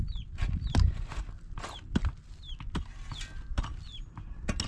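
Pickaxe and shovel digging stony, dry ground: irregular sharp knocks and scrapes of the tools on soil and rock, roughly two a second. Short falling bird chirps repeat over them.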